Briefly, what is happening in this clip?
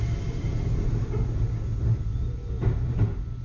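Inside a Keio 8000 series electric train car as it pulls into a station: a steady low running rumble.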